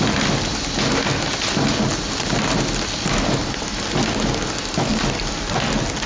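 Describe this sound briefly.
Cooper's cable rig drawing a steel cable tight around the base of an oak barrel to close its staves.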